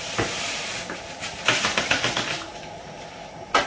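Sugar poured from a bag into a large pot of thickening kheer, hissing softly, then a quick run of clicks and rustles and one sharp knock near the end as the long wooden paddle goes into the metal pot to stir.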